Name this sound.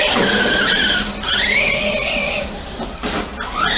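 RC car motor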